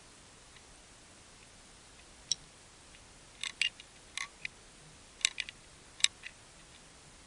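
Underwater recording: a steady faint hiss, with about a dozen sharp, irregular clicks, some in quick pairs, starting about two and a half seconds in and stopping about six and a half seconds in.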